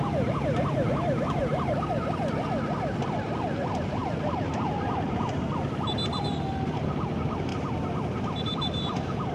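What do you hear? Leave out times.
A boat engine runs steadily under a fast, warbling, siren-like tone.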